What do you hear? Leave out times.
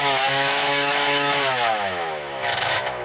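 The crashed 600 snowmobile's two-stroke engine is running.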